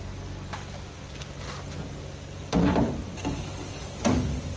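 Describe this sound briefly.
Thin aluminium aircraft sheet-metal parts being handled and fitted against the fuselage: irregular clusters of knocks, taps and metallic clatter, with a steady low hum underneath.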